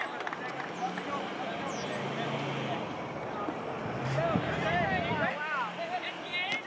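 Players and sideline voices shouting and calling across an outdoor soccer field, with a cluster of shouts near the end. Under them a low engine hum comes in about a second in and stops about five seconds in.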